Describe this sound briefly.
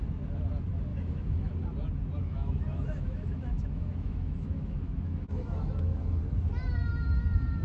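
Boat engine idling with a steady low rumble, under faint voices.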